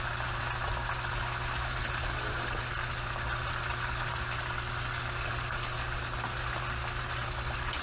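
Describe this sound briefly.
Chicken wings frying in a skillet of hot oil and melted butter: a steady sizzle with an occasional small pop as more wings are laid into the pan.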